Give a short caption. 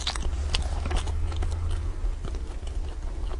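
Close-miked biting and chewing of crispy fried food, with many short crunches scattered throughout, over a low steady hum.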